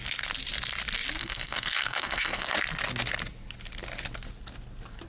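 Foil wrapper of a Topps Chrome trading-card pack being torn open and crinkled by hand. The crinkling is loud for about three and a half seconds, then dies down to light rustling.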